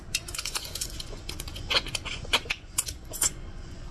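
Close-miked chewing of crispy fried giant river prawn: a quick, irregular run of crunchy clicks and mouth sounds over a low steady hum.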